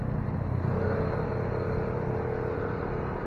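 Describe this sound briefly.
Road traffic heard from a moving bicycle: car engines and tyres running past in a steady noise, now and then rising as a car draws alongside.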